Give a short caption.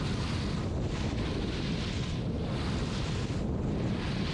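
Wind buffeting the microphone at skiing speed.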